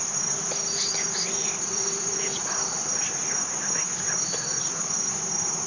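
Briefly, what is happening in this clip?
Woodland insect chorus.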